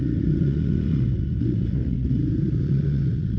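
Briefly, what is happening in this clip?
KTM 450 SX ATV's single-cylinder four-stroke engine running at low speed, its pitch rising and falling as the throttle is worked.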